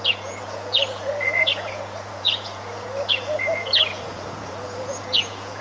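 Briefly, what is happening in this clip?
Birds calling.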